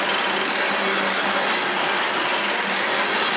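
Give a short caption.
Freight cars of a Union Pacific coal train rolling past, their steel wheels clicking over the rail joints under a steady rumble.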